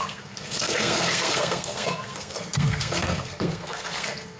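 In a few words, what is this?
water splashing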